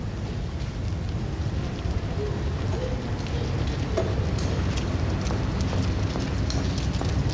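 Two-wheeled handcart rattling and clattering as it is pushed along a wet street, the clatter growing denser and slightly louder from about halfway in as it comes closer, over a steady low street rumble.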